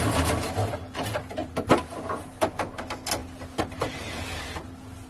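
Brother domestic sewing machine running as it stitches a seam, stopping about half a second in. Then a string of separate clicks and knocks as the fabric is handled at the machine.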